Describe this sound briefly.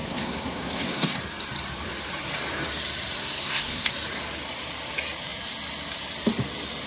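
Vacuum cleaner running steadily, with a few sharp clicks and ticks through the run.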